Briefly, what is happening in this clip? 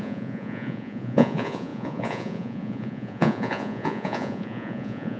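Wiegand Alpine Coaster sled being hauled up the cable lift hill.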